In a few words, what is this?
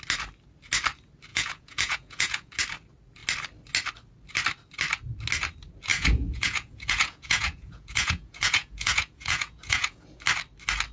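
sewing machine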